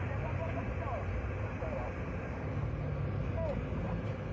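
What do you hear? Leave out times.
Cabin noise inside a moving passenger van: a steady engine and road rumble, with faint indistinct voices under it.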